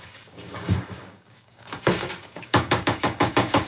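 A few single knocks, then a quick run of about ten light knocks in the last second and a half.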